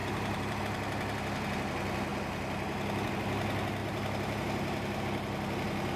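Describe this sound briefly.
Rebuilt Chevrolet Corvair 140 hp air-cooled flat-six idling steadily, a little fast because it is cold with the chokes on.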